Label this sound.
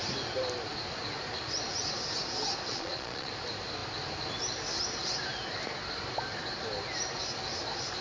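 insect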